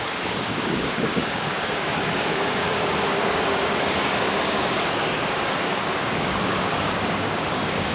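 Steady wash of city traffic on a wet road: tyres hissing and engines of passing cars and motorcycles.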